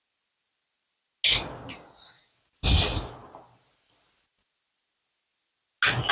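Short, sharp clicks and scrapes from a metal pick prying at the glued plastic shell of a Samsung Galaxy SmartTag: one about a second in, another about two and a half seconds in, and a quick double click near the end, with silence between.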